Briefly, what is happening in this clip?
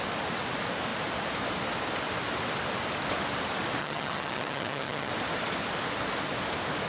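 River water rushing steadily past a cobble bank, an even, unbroken hiss.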